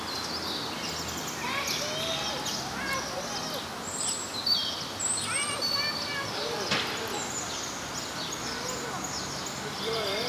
Manlleu, Barcelona, España - Passeig del Ter 2
Passeig del Ter 2